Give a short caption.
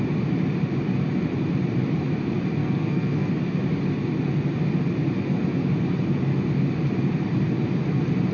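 Boeing 747 cabin noise on approach: a steady, even rush of engine and airflow noise heard from a seat by the wing, low and unbroken, with no distinct events.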